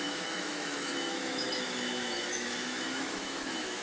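Red upright vacuum cleaner running, a steady motor whine and rush of air.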